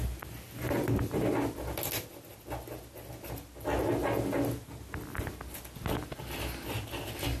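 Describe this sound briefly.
Irregular soft scrapes, taps and rubbing on a bathtub's surface as a pet rat moves about and a hand moves near it.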